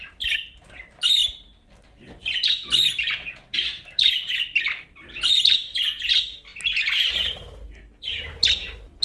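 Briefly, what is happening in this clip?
Budgerigar chirping in quick runs of short, high calls, with brief pauses between the runs.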